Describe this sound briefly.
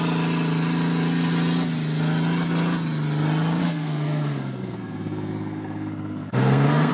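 Lifted Ram heavy-duty pickup's engine held at high revs through a burnout, the rear tires spinning and smoking on the pavement.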